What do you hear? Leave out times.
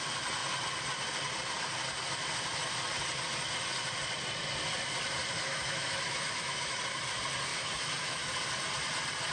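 A belt-driven circular saw ripping a long wooden plank, driven by an old Ruston Hornsby diesel engine. Engine and saw run with a steady, unbroken whine that holds its pitch.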